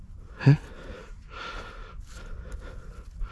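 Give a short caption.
Loose soil being scraped and sifted in a dug hole in repeated short scrapes.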